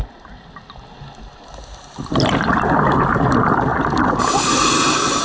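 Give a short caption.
A scuba diver's exhaled bubbles rushing out of the regulator, heard underwater.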